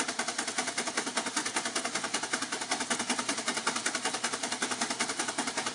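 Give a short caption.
Advance steam traction engine working hard under load on a dynamometer belt, its exhaust beating in a fast, steady, even rhythm.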